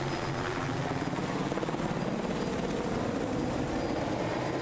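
Light helicopter flying low overhead and away, its rotor beating in a rapid, steady pulse with a thin high whine over it.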